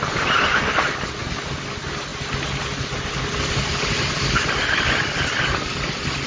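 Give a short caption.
A boat's outboard motor running steadily, with wind on the microphone and water rushing past the hull.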